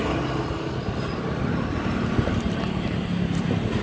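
Road traffic: motor vehicle engines running steadily, with a low hum.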